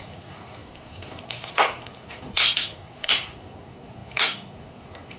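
Folding white cane being folded up, its jointed sections clacking against each other in a series of sharp clicks, about four loud ones roughly a second apart.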